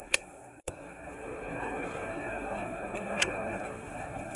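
Boeing 787-8 airliner on final approach, its jet engines a steady noise that grows louder about two seconds in. A sharp click and a brief dropout come near the start.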